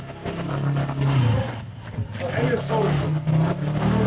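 A small motorcycle engine running close by in a narrow alley, a steady low drone that shifts in level, with voices of passers-by over it.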